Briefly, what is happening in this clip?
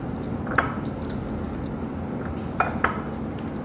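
A meal being eaten by hand from a plate: about five sharp clinks of something hard against the plate, each with a short ring.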